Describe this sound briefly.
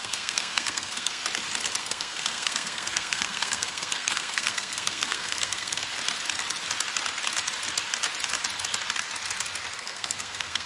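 HO scale model trains running over KATO Unitrack across a model truss bridge.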